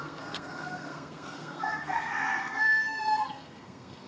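A rooster crowing: one long drawn-out crow about two seconds in, lasting about a second and a half and ending with a short bend in pitch, after fainter calls in the first second or so.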